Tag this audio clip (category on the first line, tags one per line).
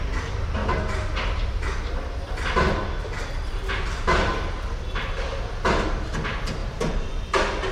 Soundscapes > Urban
afternoon
city
construction
crows
decay
drill
hammer
jackhammer
outdoor
residential
reverb
urban